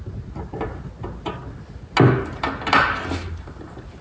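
Light clicks and taps as a metal drawer-slide rail and a screw are handled and set in place on a plywood drawer bottom. The two sharpest knocks come about two and three seconds in.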